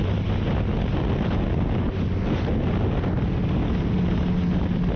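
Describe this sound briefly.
Motorcycle engine running under way, with wind on the microphone; the engine note holds steady and steps between levels.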